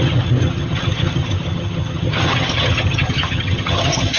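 A small engine running steadily with a low, even throb. A couple of light metallic clinks come over it, the sharpest near the end.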